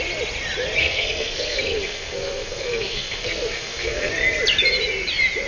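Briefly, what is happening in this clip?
Birdsong at dawn.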